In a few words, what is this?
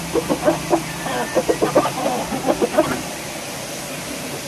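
chicken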